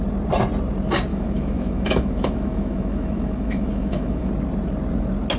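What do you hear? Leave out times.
Scattered light clicks and knocks of a spoon against a ceramic bowl and a knife on a plastic cutting board as soft boiled offal is handled and sliced, over a steady low kitchen hum.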